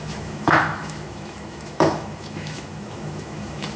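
A spoon stirring thick oats-and-semolina idli batter in a stainless steel pot, clinking sharply against the pot's side: a loud clink under a second in and another about two seconds in.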